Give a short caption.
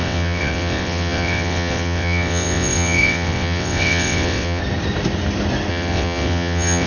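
Freight train of covered hopper cars rolling past at close range, a steady low rumble of wheels on rail.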